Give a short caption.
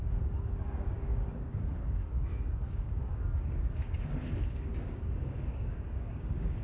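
Wind rumbling heavily on the microphone over a crowd of cyclists, with faint scattered voices and calls from the riders.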